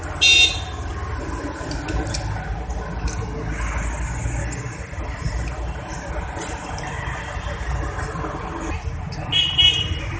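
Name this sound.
vehicle horn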